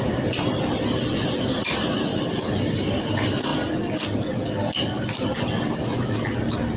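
Hands tearing a thin, crisp roti, giving small crackles and a few sharp clicks, the clearest about one and a half and four and a half seconds in, over a steady low background hum.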